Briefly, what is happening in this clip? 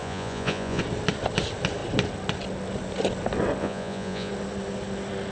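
Scattered sharp pops of paintball markers firing at a distance.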